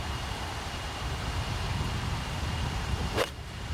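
A golf wedge striking a ball off the tee: one sharp click about three and a half seconds in, over a low steady background hiss.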